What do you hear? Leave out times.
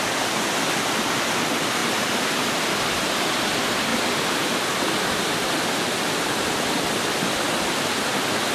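Small waterfall and stream running over granite boulders: a steady, even rush of water.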